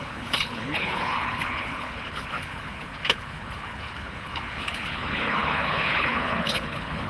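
Outdoor traffic noise, swelling as a car passes in the second half, with a few light clicks and one sharp click about three seconds in as the metal handle of a glass door is worked.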